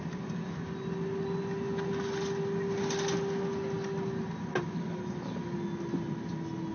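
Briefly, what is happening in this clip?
Cabin noise inside an Airbus A380 rolling out on the runway after landing: a steady low rumble with a humming tone.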